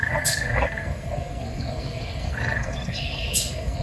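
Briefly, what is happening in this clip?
Wild birds singing and calling.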